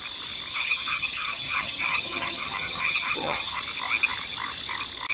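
Frogs croaking in a chorus: many short croaks, several a second and irregular, over a thin steady high tone.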